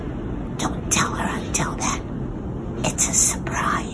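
A woman whispering in short breathy phrases, with hissy 's' and 'sh' sounds.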